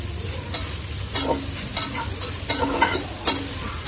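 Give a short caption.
Steel spatula scraping and knocking against the inside of an aluminium pressure cooker as soya chunks and onion are stirred and sautéed in a little oil, with a light sizzle underneath.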